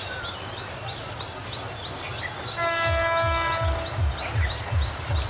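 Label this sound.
train horn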